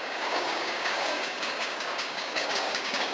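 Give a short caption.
Freight train of enclosed autorack cars rolling past close by: a steady rumble and rattle of steel wheels, with repeated clicks as they cross rail joints.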